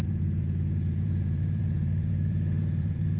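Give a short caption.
2018 Indian Scout Bobber's V-twin engine running at a steady cruise through Rinehart slip-on mufflers.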